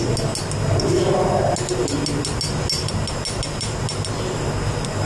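Light, irregular clicks and clinks of a small measuring spoon against a glass bowl as salt is scooped and levelled.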